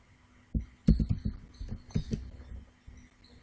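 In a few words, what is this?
keyboard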